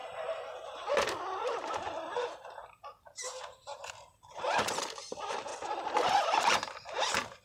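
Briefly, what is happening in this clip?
Radio-controlled scale rock crawler's electric motor and drivetrain whining, rising and falling in pitch as the throttle is worked while it climbs over rocks.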